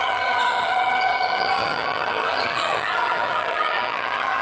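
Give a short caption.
A basketball bouncing on a gym floor during play, with players' and spectators' voices calling out and echoing in a large sports hall.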